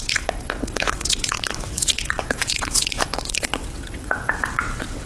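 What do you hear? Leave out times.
Close-miked ASMR mouth sounds: a dense, irregular run of wet clicks and tongue clicks.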